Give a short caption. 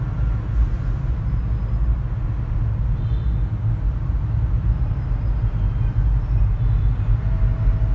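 Steady low rumble of an idling vehicle engine.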